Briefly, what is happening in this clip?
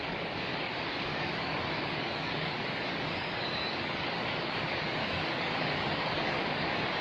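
Heavy typhoon rain falling steadily, a constant even hiss, with a few faint short high chirps over it.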